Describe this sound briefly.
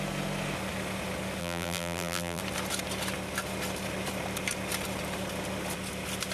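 Kubota BX compact tractor's diesel engine idling steadily.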